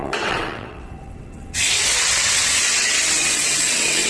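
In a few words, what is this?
hammer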